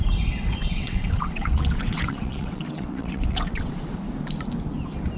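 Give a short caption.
Water lapping and trickling against the hull of a small fishing boat, over a low rumble, with light clicks of handling. A bird calls a few times in the background.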